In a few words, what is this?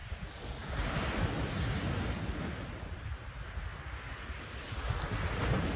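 waves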